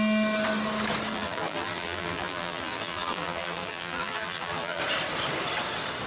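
A loud steady tone that fades out over the first second or so, then the continuous whirring and clatter of radio-controlled cars racing on an indoor clay track, with scattered sharp knocks.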